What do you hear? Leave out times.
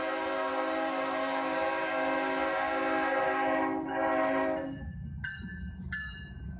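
A diesel freight locomotive's air horn sounds a loud multi-note chord in two long blasts and a short one as the train approaches.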